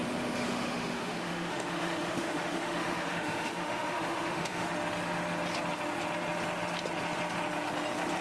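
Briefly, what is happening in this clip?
Tractor engine running under steady load while a PTO-driven Valentini FR rotary tiller churns through soil. A steady mechanical drone whose engine note shifts in pitch a couple of times.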